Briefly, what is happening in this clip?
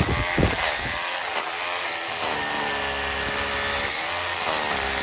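Power drill with a long twist bit boring into old cement beside an embedded hand-forged iron bolt, drilling it free. The motor runs steadily, its pitch wavering up and down as the bit bites.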